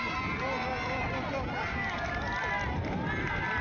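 A crowd of spectators, many voices talking and calling out at once.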